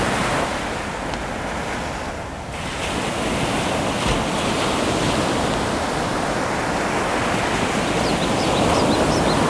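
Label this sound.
ocean waves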